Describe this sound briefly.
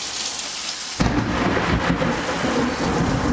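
Steady rain.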